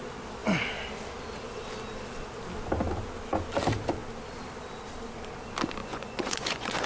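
Carniolan honey bees buzzing steadily over an opened hive, with a few scattered clicks and knocks of hive equipment being handled.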